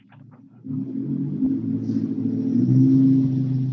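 A low, steady rumbling hum that starts suddenly about a second in, grows louder toward three seconds, then begins to fade.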